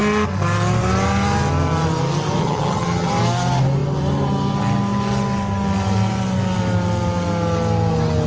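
Several figure-8 race cars' engines running hard in a heat race, their pitches repeatedly rising and falling as the drivers get on and off the throttle.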